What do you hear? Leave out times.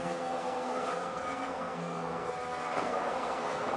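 Several 2014 Formula One cars with 1.6-litre turbocharged V6 hybrid engines running through a corner one after another, their engine notes overlapping at different pitches.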